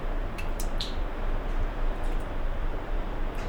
Għar Hasan cave, Ħal Far, Birżebbuġa, Malta - water drops
water drops falling from the rocks in Għar Hasan cave
(SD702, DPA4060)
3 April 2017, 15:50